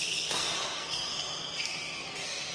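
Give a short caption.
Badminton rally.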